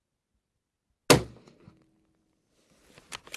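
A single rifle shot from a bolt-action Barrett MRAD in .300 PRC, fitted with a large muzzle brake: one sharp, loud report about a second in, with a brief ringing tail. About two seconds later come a few quick metallic clicks as the bolt is worked.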